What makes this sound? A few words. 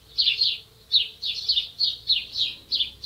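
bird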